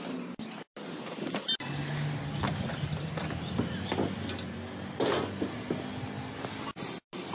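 Knocks and clanks of someone climbing a tanker truck's steel ladder over a steady low hum, with one loud clank about four and a half seconds in. The sound cuts out abruptly twice.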